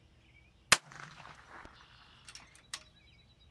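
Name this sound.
air rifle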